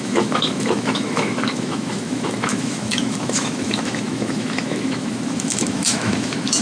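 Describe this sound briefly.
Close-miked chewing and biting of crunchy Flamin' Hot Cheeto-crusted fried shrimp and chicken: wet mouth sounds and scattered crisp crunches and clicks.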